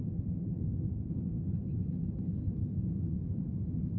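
Loud, steady aircraft cabin noise during the climb out after takeoff: the low rumble of the engines and rushing air, heard from inside the cabin.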